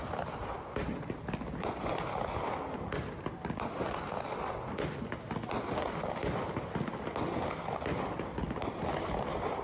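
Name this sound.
firework cake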